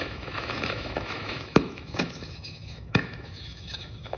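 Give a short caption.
Reformed white gym chalk being crushed in bare hands.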